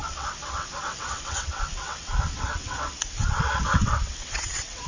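A chicken clucking in an even run of short calls, about three a second, with low thumps and rustling from about two seconds in. A longer drawn-out call comes near the end.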